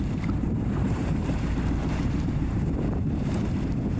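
Wind buffeting the microphone as a steady, loud low rumble, over the rush of a choppy sea around a small boat.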